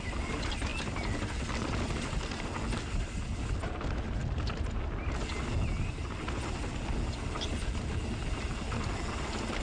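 Mountain bike descending a dirt singletrack at speed: a steady rush of tyre noise and wind on the microphone, with frequent clicks and rattles from the bike over the rough ground.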